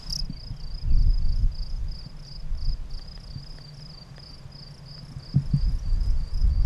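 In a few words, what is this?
cricket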